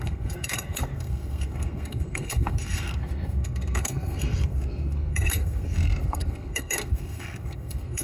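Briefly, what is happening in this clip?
Adjustable wrench clinking and scraping on a 25 mm oil filter housing cap as it is worked loose. It makes a run of sharp irregular clicks.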